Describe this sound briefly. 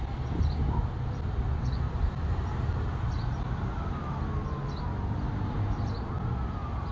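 Emergency vehicle siren wailing, its pitch slowly rising and falling, over a steady low rumble.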